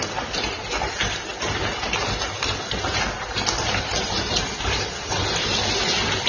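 Thick curry gravy sizzling in a nonstick pan on a low flame while a spatula stirs it, with many small clicks and scrapes of the spatula against the pan.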